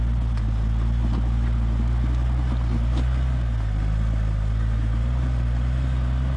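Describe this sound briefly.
Nissan Patrol 4WD engine pulling at low revs as the truck crawls over rocks up a steep slope.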